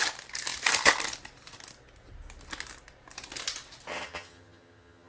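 Foil wrapper of a football trading-card pack crinkling and tearing as it is opened by hand. It comes in two spells of rustling, the louder one in the first two seconds.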